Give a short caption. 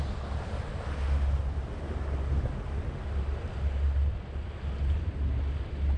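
Wind buffeting a bow-mounted GoPro's microphone over the steady rush of water along the hull of a moving cruiser, heavy in low rumble.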